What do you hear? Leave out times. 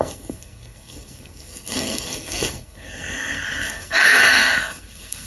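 Rustling of cross-stitch fabric pieces and their bags being handled, in several short bursts.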